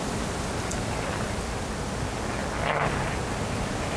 Tempelhof, Berlin, Deutschland - former shooting range, wind, kite
at a former shooting range, under a tree, wind and a kite, some birds
(SD702, S502ORTF)
Berlin, Germany, 1 May 2017, 12:40